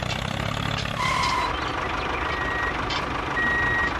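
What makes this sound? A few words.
reversing alarm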